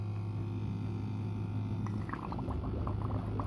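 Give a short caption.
Water churning and bubbling through a small 3D-printed propeller-driven fish-waste filter running submerged in a tank, over a steady low hum.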